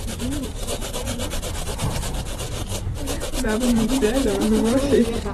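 Korean pear being grated on a hand grater: faint, quick rasping strokes in an even rhythm.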